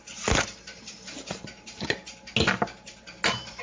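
A metal spoon clinking and tapping against a glass French press carafe while ground coffee is added and stirred, in scattered irregular strikes, with the loudest knock about half a second in.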